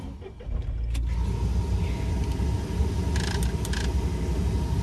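Volkswagen up!'s three-cylinder engine starting up about a second in, then idling steadily with a low rumble.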